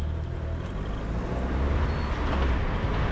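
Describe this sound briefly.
A car driving on an open road.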